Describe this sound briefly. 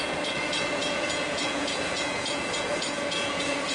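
A long freight train of autorack cars rolling past: the steady sound of steel wheels running on the rails, with clickety-clack over the rail joints and several steady held tones.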